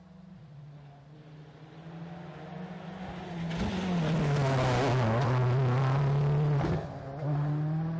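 Ford Focus rally car passing close at speed: the engine grows louder as it approaches, its revs drop about four seconds in as it comes past at its loudest, then it revs up again as it accelerates away.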